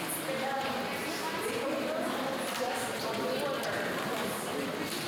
Binaural recording of walk thourgh I suppose the biggest room of Ermitage, with huge reverb and multiple languages reflections.
Sony PCM-D100, Soundman OKM
7 September, 15:24